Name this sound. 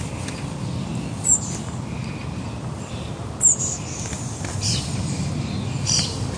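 bird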